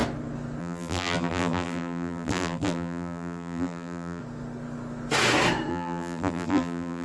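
Oven door and cookware clunking out of sight as a pan of sliced potatoes goes into the oven: about seven separate knocks and clunks, the loudest about five and a half seconds in, over a steady low hum.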